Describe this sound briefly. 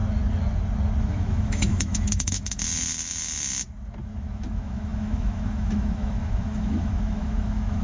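MIG welding on the car's sheet-metal floor pan.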